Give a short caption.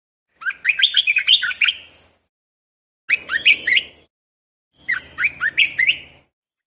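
An Olive-winged bulbul singing.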